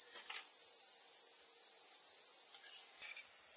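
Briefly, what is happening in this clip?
Insects droning steadily at a high pitch, with a few faint clicks and taps underneath.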